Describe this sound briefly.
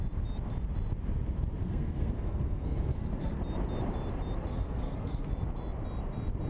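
Steady wind rushing over the microphone of a paraglider in flight.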